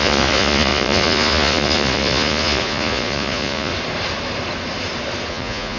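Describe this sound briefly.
Freight train of bogie tank wagons rolling past, wheels clattering over the rail joints.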